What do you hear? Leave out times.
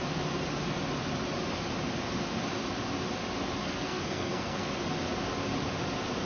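Inline direct-drive spindle of a 2004 Haas VF-2SS CNC mill spinning down from 12,000 RPM.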